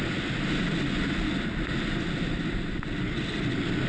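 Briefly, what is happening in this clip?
Wind rushing over a GoPro Hero's microphone and a snowboard sliding and scraping over packed snow during a downhill run, as a loud, steady low rush.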